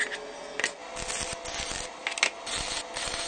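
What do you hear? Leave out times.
Steel rod and hand tools worked by hand: metal scraping and clinking.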